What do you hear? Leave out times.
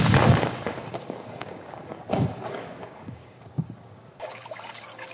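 Gunfire.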